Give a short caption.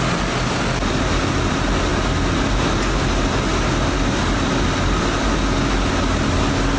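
Cotton-processing machinery running: a loud, steady mechanical din from the roller machine and its blower as raw cotton is fed through.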